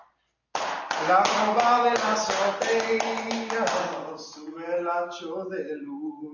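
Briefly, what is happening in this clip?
Flamenco footwork.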